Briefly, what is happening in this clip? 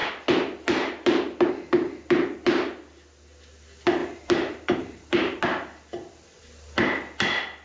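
Hammer blows on a wooden board laid on top of a sand-mold flask.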